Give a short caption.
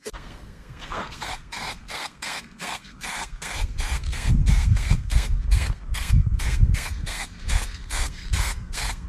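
Rust being hand-sanded off a steel quad part.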